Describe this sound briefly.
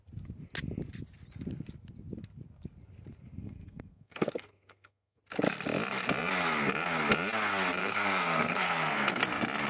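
Kawasaki KX60 two-stroke dirt bike.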